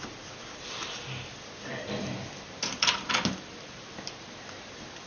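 Hands handling cloth and a fabric bag strap: soft fabric rustling, then a brief cluster of light clicks and rustles about two and a half seconds in.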